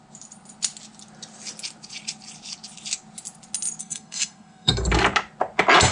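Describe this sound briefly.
Small stainless steel screws, washers and nuts clinking and jangling in the hand, with light metallic ticks.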